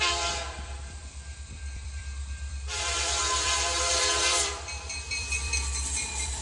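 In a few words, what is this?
train horn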